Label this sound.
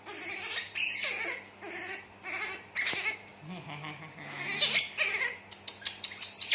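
monkey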